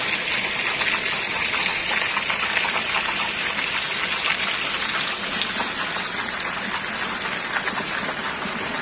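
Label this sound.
rain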